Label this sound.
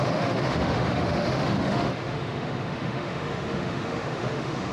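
ferry deck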